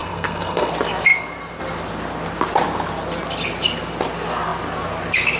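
A tennis ball bouncing on a hard court, a few separate knocks with the loudest about two and a half seconds in, and several short high-pitched squeaks in between.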